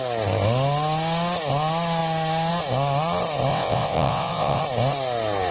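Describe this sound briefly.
STIHL MS381 two-stroke chainsaw cutting a tree trunk, its engine speed repeatedly dropping as the chain bites and climbing again.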